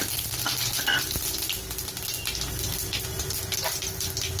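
Fennel seeds sizzling in hot oil in a kadai, a steady hiss dotted with many small crackles and pops as the seeds splutter.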